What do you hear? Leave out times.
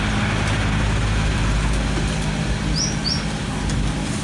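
An engine running with a steady drone.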